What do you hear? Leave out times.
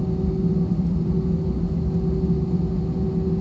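Airbus A320-200 jet engines running with a steady rumble and a constant low hum.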